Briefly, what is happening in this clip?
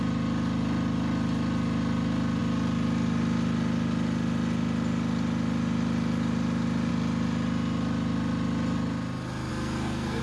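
Kirloskar iGreen 5 kVA diesel generator being started.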